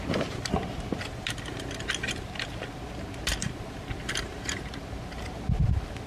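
Plastic parts of a Transformers Optimus Prime action figure clicking and snapping as pegs are pulled free and pieces are moved: scattered sharp clicks, the sharpest a little past halfway, and a soft low bump near the end.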